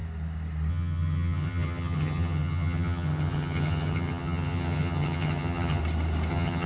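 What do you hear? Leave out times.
Komatsu D20 crawler bulldozer's diesel engine running steadily as the dozer works the dirt. The engine note swells and eases a few times, with some short clanks mixed in.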